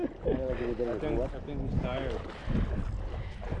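Voices talking over a low steady rumble of wind on the microphone.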